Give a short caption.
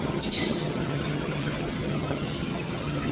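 Forest ambience: a steady low rumble under scattered short, high chirps and whistling calls of wild animals.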